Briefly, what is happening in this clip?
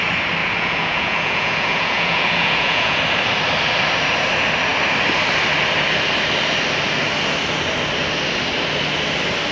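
Airbus A319 jet engines running as the airliner rolls along the runway after landing.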